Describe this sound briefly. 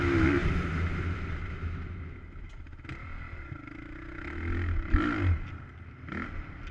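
Motocross bike engine heard onboard, revving up hard and easing off again and again through corners and jumps, with a few sharp knocks along the way.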